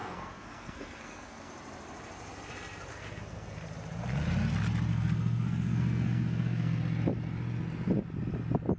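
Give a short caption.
Road traffic: a car passes.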